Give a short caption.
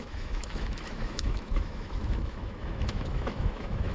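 Cross-country mountain bike ridden along a dirt trail: tyre rumble with a constant rattle and clatter of the bike over rough ground, and wind buffeting the onboard microphone.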